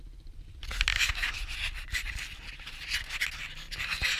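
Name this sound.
motorcycle engine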